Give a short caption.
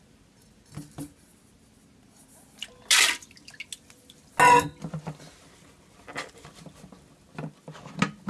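Scattered clanks and knocks of a stainless steel mixing bowl and a glass sauce jar being handled, with wet drips and splashes as spaghetti and sauce go into the toilet water.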